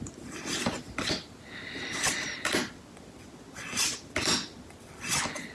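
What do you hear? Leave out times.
Pokémon trading cards being handled and flicked through one at a time: a string of faint papery snaps and rubs as each card is slid from the front of the stack to the back.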